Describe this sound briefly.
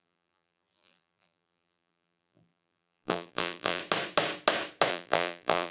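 Small hammer driving small headed nails into a thin wooden strip lying on plywood, the nails going through pre-drilled holes.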